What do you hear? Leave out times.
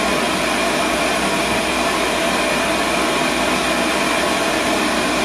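Steady hiss of a Lopet propane bench torch burning with a focused flame.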